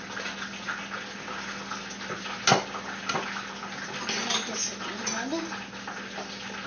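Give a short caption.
Light clatter of plastic measuring spoons and a knife against a bowl as salt is measured out.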